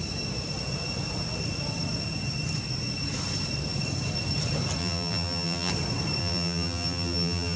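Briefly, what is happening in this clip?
A steady high-pitched whine that holds one pitch without a break, over a low rumbling background.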